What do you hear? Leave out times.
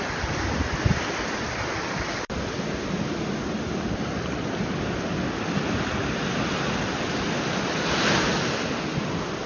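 Sea surf on a sandy beach: waves breaking and washing up over the sand as a steady rush. The rush swells louder several times as each wave runs in.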